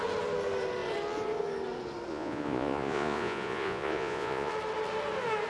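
Formula One car's engine, recorded onboard: its note falls steadily for about three seconds as the car slows, then climbs again in several short rising sweeps as it accelerates through the gears.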